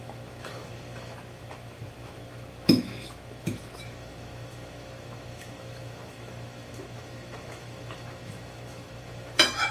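A metal fork knocking and clinking against a ceramic dinner plate while cutting a breaded cutlet: one sharp clink about two and a half seconds in, a lighter one just after, and a quick cluster of clinks near the end. Between them there is only a faint steady hum.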